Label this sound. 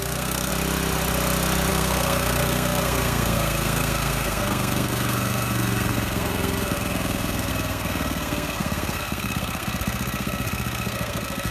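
small engine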